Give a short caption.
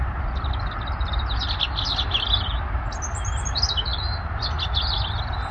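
Small birds chirping and singing in short bursts, over a steady low rumble.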